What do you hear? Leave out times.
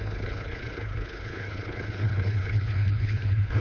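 Racing kart engine heard from the driver's helmet at speed, its note climbing along the straights and dropping back as the driver lifts off for the corners, several times over, with a steady rush of wind noise.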